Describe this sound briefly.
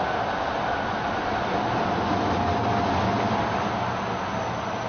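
Kobe Municipal Subway 1000 series train with Hitachi GTO-VVVF traction, running through the tunnel, heard from inside the car: a steady rumble of wheels and car body, with faint motor and inverter whines that slowly fall in pitch as the train slows.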